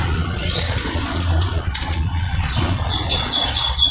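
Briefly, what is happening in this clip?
Egg omelette frying in oil in a nonstick pan, a steady sizzle full of small crackles, with plastic spatula and spoon scraping and lifting it as it is turned.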